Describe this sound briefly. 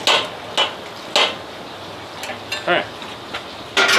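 Sharp metal clicks and clanks from a rotisserie spit and its motor being fitted together.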